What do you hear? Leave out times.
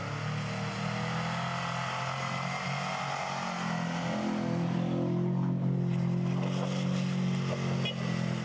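Car engine revving up and down over and over as the car spins in the snow.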